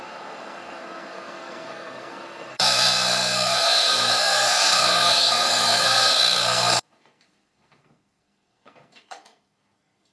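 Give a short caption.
A high-speed rotary tool grinding and polishing inside a Sea-Doo exhaust manifold port to smooth the factory casting seams, its motor running with a steady whine.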